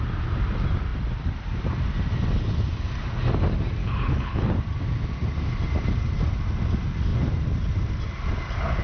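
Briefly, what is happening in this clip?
Motorcycle riding along a town road, heard from a helmet-mounted action camera: steady wind rush on the microphone over the running engine, with other traffic passing.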